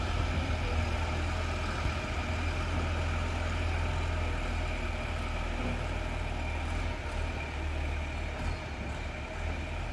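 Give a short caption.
Small aircraft tug's engine running steadily with a low drone and a faint whine.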